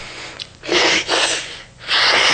Sound effects > Human sounds and actions
Henchman #2 Fight Vocalizations
combat, enemy, fighting, gasp, goon, Henchman, punch, thug